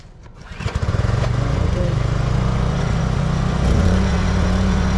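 Small 98 cc Kawasaki single-cylinder four-stroke engine on an Iseki mini tiller, pull-started, catching about a second in and then running steadily, with a slight rise in speed near the end.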